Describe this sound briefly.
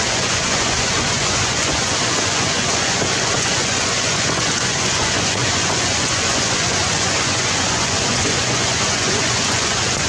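Steady rain: an even hiss without breaks or changes.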